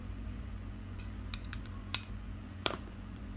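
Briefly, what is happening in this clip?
Small hard plastic parts of a DJI Osmo Action action camera, its plastic frame and its battery case, clicking and knocking as they are handled. There is a scatter of sharp clicks.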